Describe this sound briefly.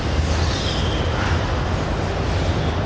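Double-stack container train's well cars rolling past: a steady rumble of steel wheels on rail, with brief high wheel squeals now and then.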